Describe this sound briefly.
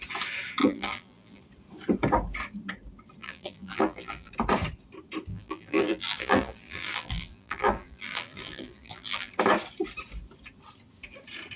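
Irregular sharp knocks, bangs and rattles from a front door being forced open by hand.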